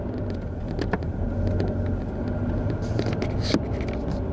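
Car engine and tyres heard from inside the cabin while driving slowly: a steady low rumble, with a few short knocks, two of them sharper, about a second in and near the end.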